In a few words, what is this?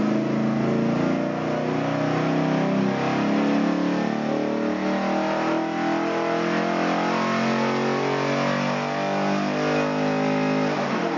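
V8 engine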